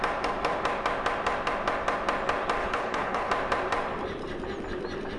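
Power hammer striking a hot steel bar on its die in a rapid, even run of blows, about five a second, stopping a little before the end.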